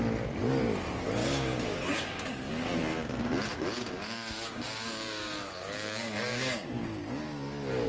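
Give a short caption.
Several enduro dirt bikes climbing a steep slope, their engines revving up and falling back again and again as the riders work the throttle.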